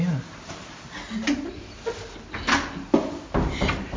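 Sharp knocks and then low thuds from a heavy door being handled and pushed open, with brief voices in between.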